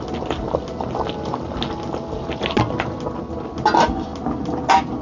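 Water bubbling at a rolling boil in a pot of banana-leaf-wrapped cassava suman, a steady crackle of small pops. In the second half the metal pot lid clanks three times, about a second apart, with a brief ring, as it is set back on the pot.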